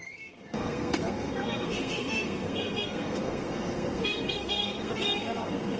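Busy street noise, traffic and voices, that starts abruptly about a second in, with a vehicle horn tooting in two runs of quick repeated beeps.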